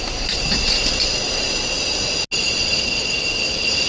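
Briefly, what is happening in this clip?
A steady high-pitched whine made of two tones held together.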